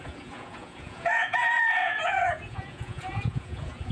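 A rooster crowing once, about a second in, a single call of roughly a second and a half that holds its pitch and then drops at the end.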